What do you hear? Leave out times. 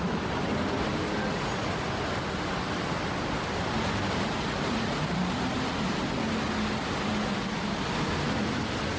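Steady loud hiss with a car engine running at idle underneath.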